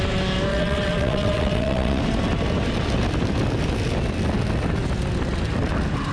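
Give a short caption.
Racing kart's two-stroke engine at full throttle, its pitch climbing on the straights and falling back for the corners, heard onboard over a steady rush of wind.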